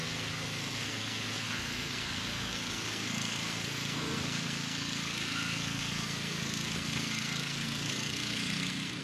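Steady hum of road traffic with a low engine drone, swelling a little toward the middle and easing near the end.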